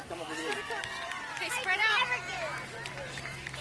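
Voices of young children and adults talking and calling out, with a steady low hum underneath.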